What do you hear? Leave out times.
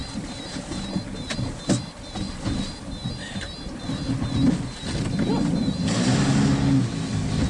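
Gusty rumbling wind noise with irregular thumps and sloshing.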